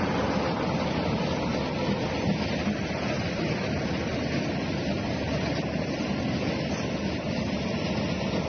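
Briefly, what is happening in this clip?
Malkit combine harvester threshing dry okra plants: its engine and threshing drum run with a loud, steady rush.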